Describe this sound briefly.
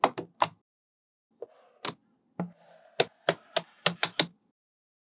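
Small neodymium magnet balls clicking sharply against each other in quick runs as strips and blocks of them are snapped into place, with short pauses between runs.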